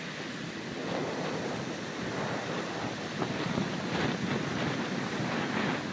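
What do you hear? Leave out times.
Heavy storm surf breaking and washing ashore in strong wind, the wind also buffeting the microphone.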